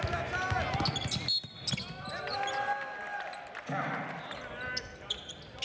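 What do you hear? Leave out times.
A basketball being dribbled on a hardwood court during live game play, with players' and spectators' voices in the gym.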